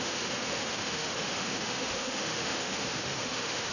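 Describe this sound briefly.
Steady rush of water from a mountain waterfall and creek.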